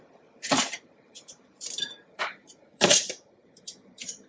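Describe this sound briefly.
Metal tongs clicking and scraping on a disposable aluminium foil pan as baked chicken wings are picked up and dropped into a glass bowl of butter sauce: an irregular string of sharp clicks and rattles.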